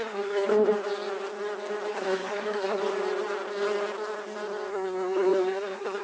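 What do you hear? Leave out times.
Bees buzzing in flight.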